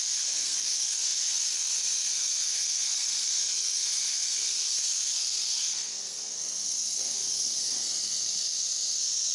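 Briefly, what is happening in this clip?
Plasma torch on a portable CNC cutting machine cutting steel plate: a loud, steady high hiss.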